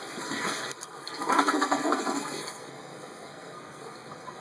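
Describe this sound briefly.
Two-piece toilet flushed by its front lever handle: a click of the lever.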